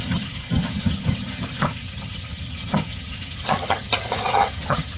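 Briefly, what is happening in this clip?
Ribs and shank meat sizzling in a pot.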